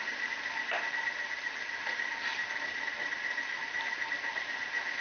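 Chopped onion frying in a pan on a gas hob, a steady sizzling hiss with a faint high tone underneath. One sharp knock about half a second in and a few light taps of a wooden spoon stirring in the pan.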